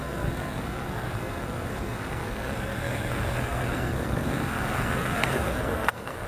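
Steady rushing noise of wind on the microphone, swelling over a few seconds, then cutting off suddenly with a click about five and a half seconds in.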